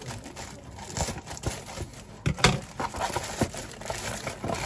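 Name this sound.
snack wrapper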